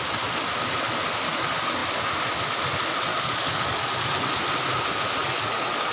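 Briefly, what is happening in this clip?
Steady rush of water from a small cascade pouring over rocks into a pool, an even noise that keeps the same level throughout.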